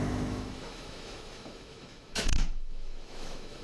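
BMW R1200GS Adventure's boxer-twin engine running under way with wind noise, fading out within the first second. About two and a half seconds in, a single loud knock in a small room.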